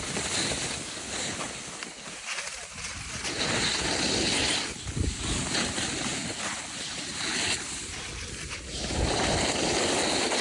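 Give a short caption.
Skis hissing and scraping over the snow in a run of turns while wind buffets the microphone.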